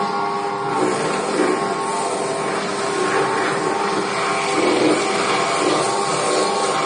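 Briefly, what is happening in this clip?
Electric shoe shine machine running: a steady motor hum with the rotating brush scrubbing against a leather shoe pressed onto it, the brushing swelling and easing as the shoe is moved about.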